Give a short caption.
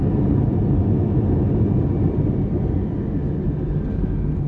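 Airbus A320 cabin noise during landing: a loud, steady rumble and roar of the engines, air and wheels on the runway.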